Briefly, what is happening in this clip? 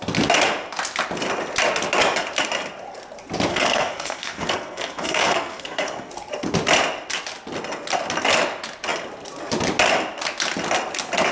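Cups clattering and knocking on a wooden floor as a circle of players passes them in a cup game.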